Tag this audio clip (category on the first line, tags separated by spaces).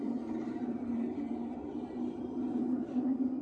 Soundscapes > Urban
finland hervanta tram